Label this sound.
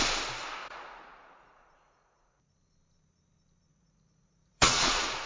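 rifle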